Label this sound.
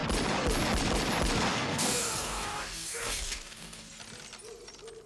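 gunfire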